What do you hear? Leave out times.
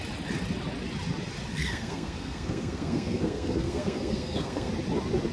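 Wind buffeting the microphone in a steady, uneven low rumble over the surf, with a couple of faint silver gull calls.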